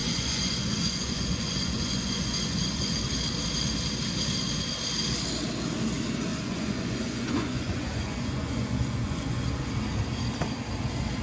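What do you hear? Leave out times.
Sonofresco fluid bed coffee roaster's hot-air blower running steadily.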